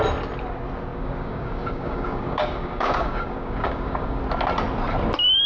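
Knocks and clanks of a firefighter's SCBA air pack, its frame, straps and hose, being handled and set down on a concrete floor. Near the end a rising whistling tone starts.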